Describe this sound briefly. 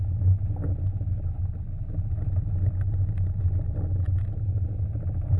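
Sport-fishing boat's engines running with a steady low drone.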